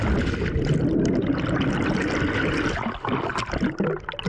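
Loud rushing, splashing river water, steady, then easing off in the last second or so.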